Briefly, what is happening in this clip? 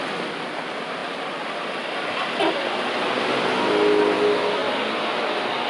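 A car driving past on a town street over steady traffic noise.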